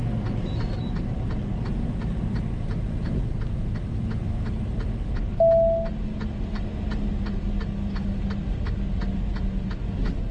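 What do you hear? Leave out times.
Semi truck running, a steady low drone of engine and road noise.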